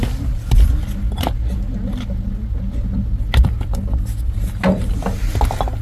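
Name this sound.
knock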